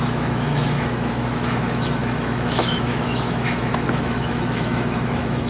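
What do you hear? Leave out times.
A steady low hum runs throughout.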